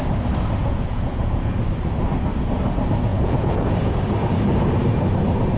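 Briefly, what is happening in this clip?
Indian Railways sleeper coach heard from inside as the train runs at speed: a steady rumble with the wheels clattering over the rails.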